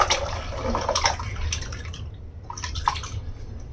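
Split milk, soft chhena curds in their whey, poured into a cloth-lined strainer: liquid splashing and pouring, with the whey draining through the cloth. The splashing dies down towards the end.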